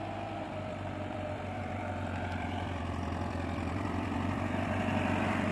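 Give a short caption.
Massey Ferguson MF 385 tractor's diesel engine running under load while pulling a tine cultivator through dry soil, its pitch wavering slightly.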